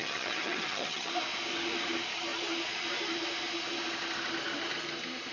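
Desktop 3D printer at work: its stepper motors whine in a pitched tone that breaks and resumes with each move of the print head, over a steady hiss.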